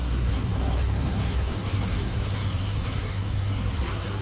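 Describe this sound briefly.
Steady low background rumble.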